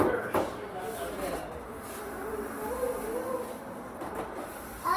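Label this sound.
knock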